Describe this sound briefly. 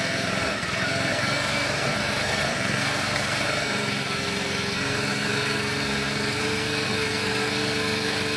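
Small four-stroke petrol engine of a new ALDI leaf blower running on its first run-in, mostly idling steadily.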